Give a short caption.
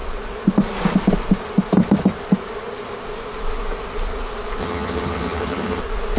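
Honeybees buzzing steadily around an open hive.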